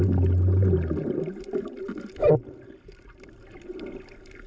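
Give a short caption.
Seawater sloshing and gurgling close to the microphone over a steady low hum.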